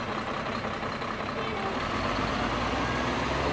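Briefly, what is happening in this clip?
SamTrans transit bus running steadily at the curb.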